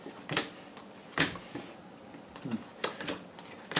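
Tarot cards being handled on a table: a few sharp, irregularly spaced snaps and clicks, one followed by a short sliding swish.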